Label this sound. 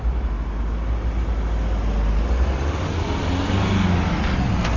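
traffic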